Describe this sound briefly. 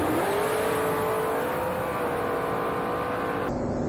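Bracket dragster's engine: a steady low idle on the starting line.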